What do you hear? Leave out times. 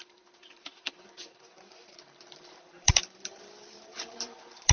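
Scattered light taps, clicks and rustles from handling a toy car made of aluminium can sheet, can-lid wheels and matchboxes on a tabletop.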